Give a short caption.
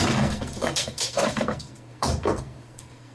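Manual tile cutter's scoring wheel drawn along a large-format glazed tile.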